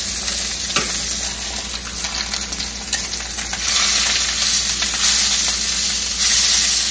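Steak sizzling as it fries in a pan, a steady hiss that gets louder about four seconds in. A light click about a second in.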